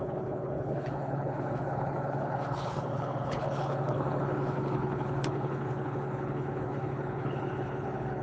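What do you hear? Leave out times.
Bedini pulse motor and generator rig running with a steady hum.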